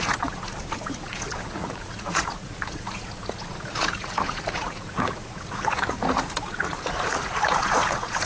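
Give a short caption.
Water lapping and splashing against a small boat's hull, with scattered knocks and clicks over a steady low rumble.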